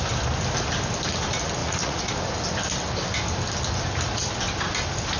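Rain falling, with scattered drops and drips ticking on a nearby surface over a steady low rumble.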